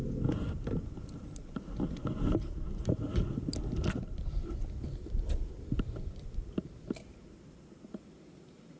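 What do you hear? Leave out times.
Low rumbling from a small boat on the water, scattered with knocks and clicks.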